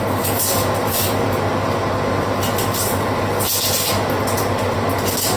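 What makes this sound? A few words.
kitchen knife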